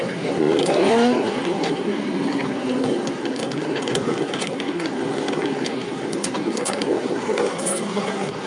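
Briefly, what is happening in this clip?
Scattered metallic clinks and taps as a wheel brace works the wheel nuts on a car's front wheel.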